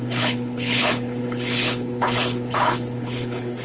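Repeated short scratchy rubbing strokes, about seven in four seconds, over a low steady hum.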